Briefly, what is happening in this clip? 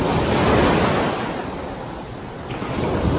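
Small ocean waves breaking and washing up a sand beach.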